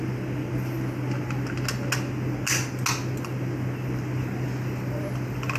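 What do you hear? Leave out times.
Plastic clicks as the battery cover of a wireless optical mouse is snapped back into place.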